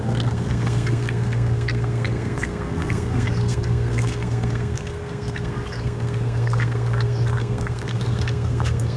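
A beagle lapping liquid from a bowl: quick, irregular wet licking clicks, over a steady low hum.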